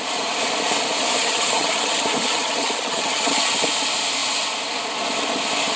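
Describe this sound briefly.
Ground fountain firework spraying sparks.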